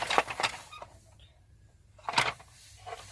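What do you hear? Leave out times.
Hard plastic clicks and clatter from the opened Bigtrak toy being handled.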